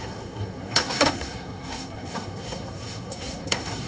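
A metal spoon stirring and scraping crushed frozen lemon and sugar around a non-stick frying pan, giving a handful of separate scrapes and clinks.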